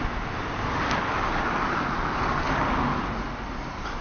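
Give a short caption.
Road traffic noise of cars driving close by on a town street, heard from a moving bicycle.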